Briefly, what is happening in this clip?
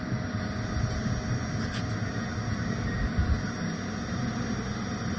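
Honey bee colony buzzing as a steady low drone, disturbed as its comb is cut from the wall cavity.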